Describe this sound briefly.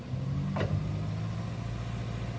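Engine of a 2001 Linde H16T-03 LPG forklift running steadily, its speed rising and falling a few times as the truck is manoeuvred and its triplex mast is raised. A few short sharp clicks are heard now and then.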